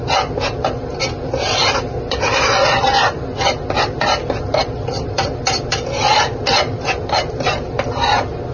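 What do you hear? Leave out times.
Metal spatula scraping and pushing dry gram flour (besan) around a pan as it is dry-roasted.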